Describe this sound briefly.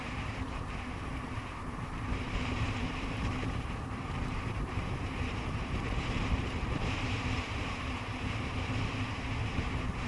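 Wind noise on the microphone of a moving bicycle's camera, over the steady rolling rumble of the bicycle on a paved road, with a few faint clicks.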